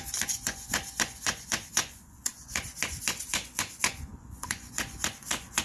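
Light, quick hammer taps on a plastic pipe used as a seal driver, pressing a fork oil seal into a Hawk 250 motorcycle's front fork tube. The taps come about four or five a second, with two brief pauses.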